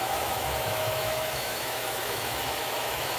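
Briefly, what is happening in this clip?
Hart Pro bagless upright vacuum cleaner running steadily as it is pushed over a tile floor.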